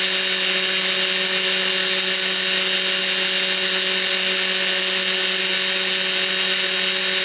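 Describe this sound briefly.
O.S. .61 SX two-stroke glow engine of a Kalt Baron Alpha 60 model helicopter running at a steady speed and driving the spinning main rotor while the model sits on the ground. Its buzzing whine holds one pitch throughout.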